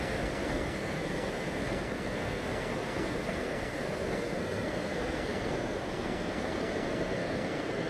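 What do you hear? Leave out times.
A waterfall plunging through a narrow rock chasm into a pool: a steady, loud rush of falling water.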